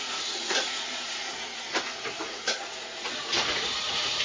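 Battery-operated 3D-printed bump-and-go robot toy running, a steady whir from its drive with four sharp clicks at uneven intervals from its built-in clicking mechanism.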